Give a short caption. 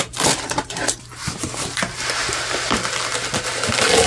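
Bubble wrap crinkling and rustling around a boxed item as it is slid out of a cardboard shipping box.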